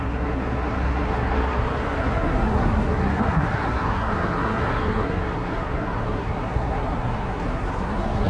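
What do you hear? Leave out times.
Outdoor street ambience: traffic noise with a low rumble that slowly swells and fades as vehicles pass, and a few faint short high chirps now and then.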